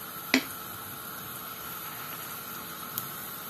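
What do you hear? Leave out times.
Hot oil sizzling steadily in a frying pan around spooned-in liver fritter batter.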